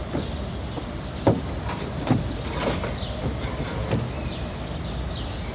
Großer Tiergarten, Straße des 17. Juni, Berlin - Berlin. Tiergarten – Am Neuen See
Standort: Bootssteg. Blick Richtung Nordwest.
Kurzbeschreibung: Café-Gäste, Vogelgezwitscher, Reinigung von Booten und Steg, Ausflügler.
Field Recording für die Publikation von Gerhard Paul, Ralph Schock (Hg.) (2013): Sound des Jahrhunderts. Geräusche, Töne, Stimmen - 1889 bis heute (Buch, DVD). Bonn: Bundeszentrale für politische Bildung. ISBN: 978-3-8389-7096-7